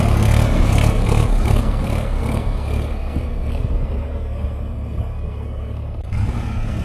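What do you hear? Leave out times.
Solis 5015 4WD tractor's three-cylinder diesel engine running under load as it pulls a cultivator through the soil.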